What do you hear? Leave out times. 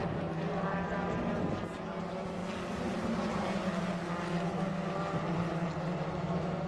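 British Touring Car Championship racing cars' engines running hard through a bend, several cars passing one after another so the engine notes rise and fall without a break.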